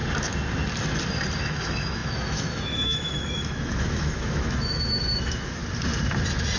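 A car moving slowly along a street, heard from inside the cabin: a steady low rumble of engine and tyres, with a few brief thin high-pitched tones now and then.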